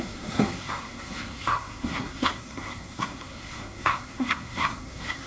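Plastic spatula scraping and tapping a nonstick pan while crumbly khoa and nut stuffing is stirred: short, uneven scrapes about every half second.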